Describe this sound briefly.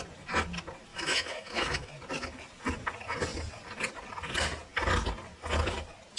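Small hand screwdriver driving the tiny screws that hold a replacement battery in a MacBook's lower case: faint scattered clicks and scrapes of the tip on the screw heads and plastic.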